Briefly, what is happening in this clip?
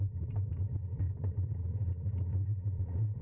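Loud, steady low rumble of wind and road vibration on a handlebar-mounted camera as a bicycle rides along a city street, with passing traffic underneath.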